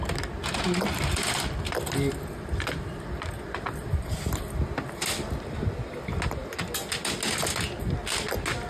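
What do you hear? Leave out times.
Factory machinery clattering: rapid, irregular clicks and knocks of hard parts.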